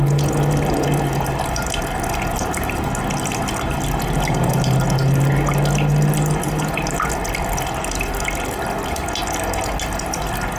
Stalos, Crete, hotel pool
hotel pool water system
Stalos, Greece